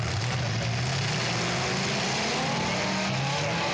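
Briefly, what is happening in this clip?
Several car engines running loudly in an arena, revving so their pitch rises and falls.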